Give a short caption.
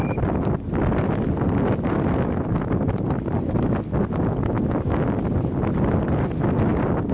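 A horse's hoofbeats on grass at cross-country pace, picked up by a helmet camera on the rider, over a steady low rumble.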